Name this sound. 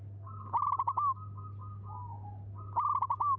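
zebra dove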